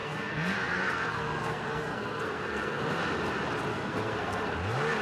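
Snowmobile engine running as it closes in, its pitch rising and falling with the throttle.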